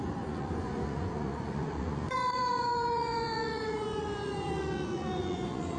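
Fire truck siren wailing over the rumble of the truck's engine and traffic. About two seconds in, a louder wail starts suddenly and slowly falls in pitch.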